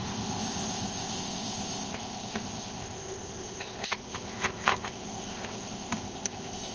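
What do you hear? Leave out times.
Myford lathe spindle running while a twist drill cuts through the bore of a steel collet chuck holder.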